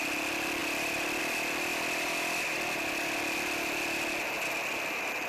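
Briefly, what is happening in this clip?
Quad bike engine running under riding load, heard close from the machine carrying the camera, its note stepping up and down as the throttle is opened and eased.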